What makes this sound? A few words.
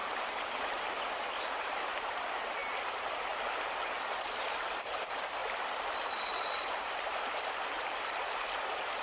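dolphin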